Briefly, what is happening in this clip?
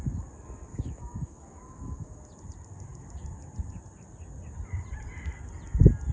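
Roosters crowing.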